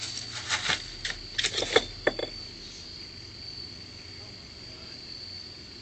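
A short flurry of rustles and thumps in the first two and a half seconds, loudest near two seconds in: a person flailing at a spider web and stumbling down onto grass. Crickets chirp steadily underneath at one high pitch.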